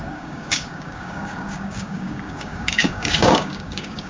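Light handling noise of small parts and plastic parts bags on a work table: a single click about a second in, then a short run of clicks and a rustling clatter about three seconds in, the loudest part.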